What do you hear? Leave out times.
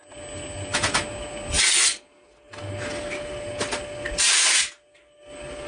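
A quick run of metal clicks and taps from a wrench working a diesel injector held in a bench fixture.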